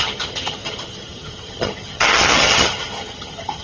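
Handling of plastic-wrapped monitor stand parts: a run of light clicks at the start, then a loud rustle lasting under a second about two seconds in, and a few soft ticks near the end.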